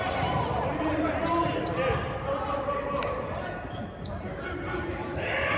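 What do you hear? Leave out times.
Indoor volleyball rally: the ball is struck several times with sharp smacks that echo in a large gym.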